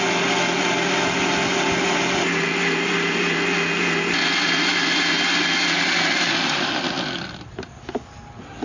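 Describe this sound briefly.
Electric mixer grinders blending milk and chocolate in steel jars: a few clicks and knocks of jars and lids being handled.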